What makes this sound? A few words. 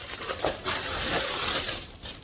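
plastic bag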